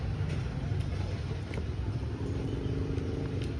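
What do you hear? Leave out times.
Steady street traffic: motorbike and car engines running past, a constant low rumble, with people talking.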